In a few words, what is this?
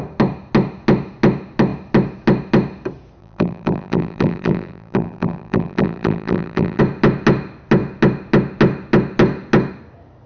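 knockdown tool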